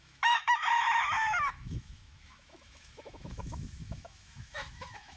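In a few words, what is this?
rooster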